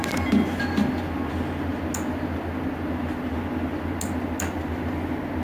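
About six sharp clicks at irregular intervals over a steady low hum. The loudest two come just after the start, the second with a short low thump.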